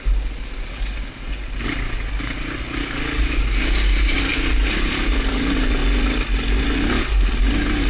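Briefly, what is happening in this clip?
Honda XR200R's air-cooled single-cylinder four-stroke engine running on a trail ride, its note rising and falling with the throttle. A steady low rumble of wind and bumps on the microphone runs beneath it.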